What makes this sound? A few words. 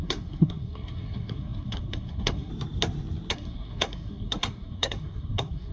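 outlet parts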